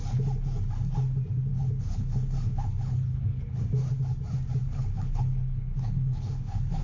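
Hacksaw cutting through the steel canister of an oil filter in steady back-and-forth strokes, about two to three a second. A strong steady low hum runs underneath.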